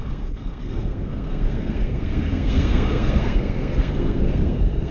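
Airflow of paraglider flight buffeting a body-mounted action camera's microphone: a loud, steady, low rumbling rush of wind noise.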